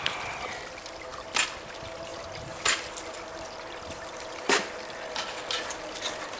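Ice tools striking the ice of a frozen waterfall, three sharp chops spaced a second or two apart, over a faint steady trickle.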